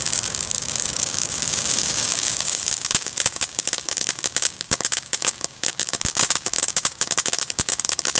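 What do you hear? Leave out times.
Noisy Niagara ground fountain firework burning, spraying sparks with dense crackling over a hiss.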